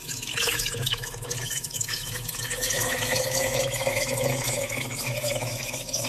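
Iced tea poured from a can into a glass jar over a few pieces of ice, a steady trickling pour whose pitch rises slowly as the jar fills.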